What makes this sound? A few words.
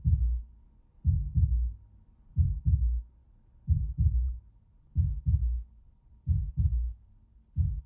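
heartbeat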